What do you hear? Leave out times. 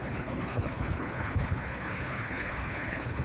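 Amtrak diesel passenger train rumbling away down the track, its engine hum and wheel noise slowly fading as it recedes.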